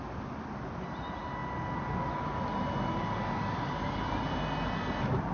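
Caravan motor mover's electric motors running faintly, driving the caravan forwards on the remote: a steady whine starts about half a second in, grows slowly louder, and stops shortly before the end.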